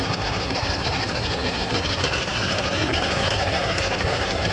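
O scale model train running steadily past: the steam locomotive's motor and the passenger cars' wheels rolling along three-rail track with a continuous rumble and faint clicking.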